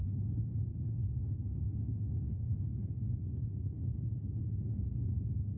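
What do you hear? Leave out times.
Airliner cabin noise as the plane rolls slowly on the runway: a steady low rumble of the jet engines and the rolling aircraft, with no rise in pitch or loudness.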